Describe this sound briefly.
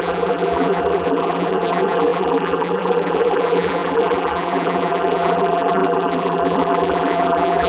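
SMW elevator ascending.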